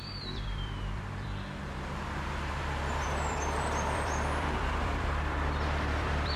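A vehicle engine drawing nearer, a low steady drone growing gradually louder, its note shifting about two seconds in. A bird gives short chirps at the start and again at the end.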